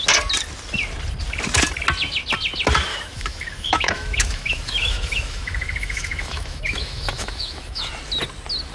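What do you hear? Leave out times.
Songbirds chirping and twittering, with a few sharp scrapes and strikes of steel shovels digging into soil.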